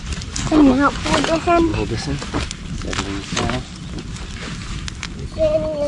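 Indistinct voices, a few short bits of talk or vocal sounds too unclear for words, over a steady low rumble.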